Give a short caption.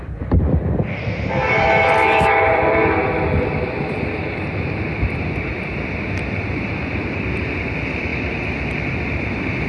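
Approaching Norfolk Southern diesel freight train sounding its air horn.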